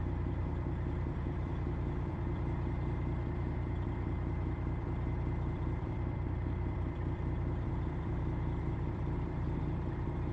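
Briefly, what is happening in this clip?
Semi truck's diesel engine running steadily with a constant low drone.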